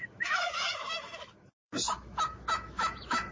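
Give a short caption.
Domestic turkey toms gobbling: a few short chirps.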